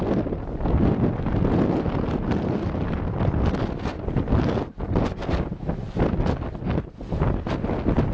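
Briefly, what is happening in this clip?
Strong, gusty wind blowing across the microphone.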